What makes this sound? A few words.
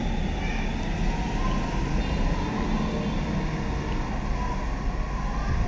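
background noise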